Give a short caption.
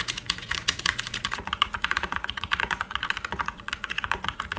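Typing on a Magicforce 68 mechanical keyboard, its keys clacking.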